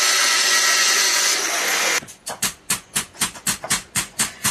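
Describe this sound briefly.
Metalworking on leaf-spring steel. A few irregular scrapes and knocks come first.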